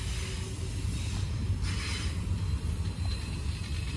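Freight train's enclosed autorack cars rolling past, a steady rumble of wheels on rail.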